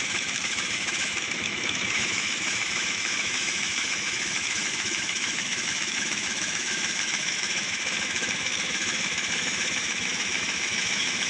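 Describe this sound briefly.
Homemade wooden-framed bandsaw running steadily, its blade cutting a curve through a thick wooden board.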